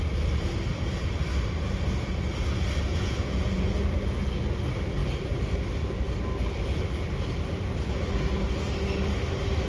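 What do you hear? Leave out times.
Freight train of tank cars rolling over an elevated viaduct: a steady loud rumble of wheels on rail.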